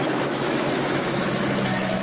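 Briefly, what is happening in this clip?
An engine running loud and steady at a constant speed, with a fixed low hum.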